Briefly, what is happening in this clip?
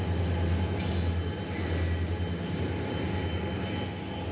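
Loaded freight train rolling past.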